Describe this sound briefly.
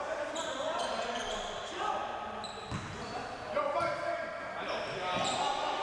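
Basketball bouncing on a gym floor, with players and spectators shouting and chattering throughout, echoing in the large hall.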